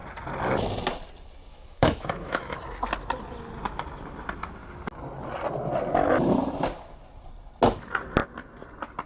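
Skateboard wheels rolling on concrete, growing louder as the board approaches, then a single sharp clack of the board striking the ground, followed by a run of light clicks as it rolls on; this happens twice.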